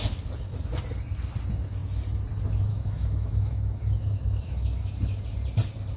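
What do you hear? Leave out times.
Steady, high-pitched insect chorus from the riverbank woods, with a low rumble underneath and a few faint knocks.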